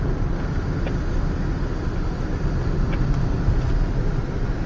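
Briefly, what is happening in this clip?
In-cabin noise of a 1989 BMW 735i (E32) under way: a steady low rumble of its straight-six engine and tyres on the road.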